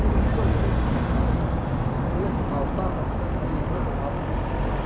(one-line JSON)
{"title": "Berlin: Vermessungspunkt Friedelstraße / Maybachufer - Klangvermessung Kreuzkölln ::: 19.12.2011 ::: 19:06", "date": "2011-12-19 19:06:00", "latitude": "52.49", "longitude": "13.43", "altitude": "39", "timezone": "Europe/Berlin"}